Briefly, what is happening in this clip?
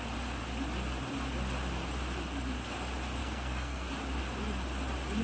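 A van's engine running steadily as it drives through floodwater, with a continuous rush and splash of water thrown up by its wheels.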